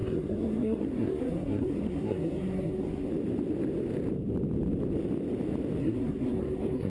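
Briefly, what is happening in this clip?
Wind buffeting the microphone of a pole-mounted camera during a tandem paraglider flight, a loud, steady low rush.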